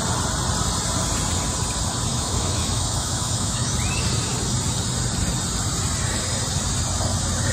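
Steady high-pitched drone of insects calling in summer vegetation, over a low steady hum.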